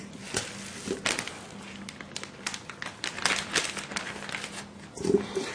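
A hand scrapes seasoned ground sausage meat around a stainless steel bowl while a plastic zip-top bag crinkles, giving a string of irregular soft clicks and crinkles.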